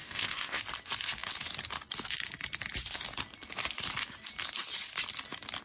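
Foil trading-card booster pack crinkling in the hands and being torn open: a dense run of irregular crackles, loudest about four and a half seconds in.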